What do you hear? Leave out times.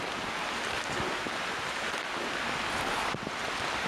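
Rain falling on forest foliage, building steadily louder into a downpour, with sharp taps of drops striking close by.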